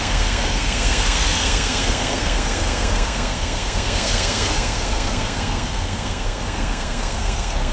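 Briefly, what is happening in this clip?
City traffic on rain-wet streets: car tyres hissing on the wet road, swelling several times as cars pass.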